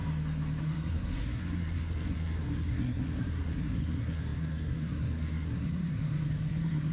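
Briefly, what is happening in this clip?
Car engine idling steadily close by, its note shifting a few times.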